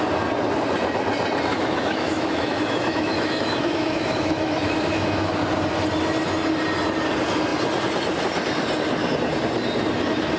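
Double-stack intermodal well cars loaded with containers rolling past at steady speed. Steel wheels on rail make a continuous rumble and clatter, with a steady hum running through it.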